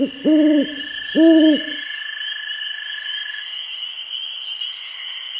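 An owl hooting three times in quick succession in the first two seconds, a short hoot then two longer ones, over a steady high-pitched chorus of night insects.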